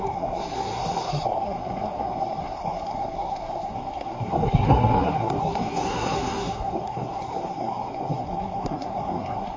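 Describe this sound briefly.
Scuba breathing through a regulator underwater.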